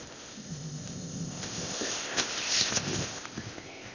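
Small dog scuffling about on a bed blanket, the fabric rustling, with a few sharp clicks about two to three seconds in.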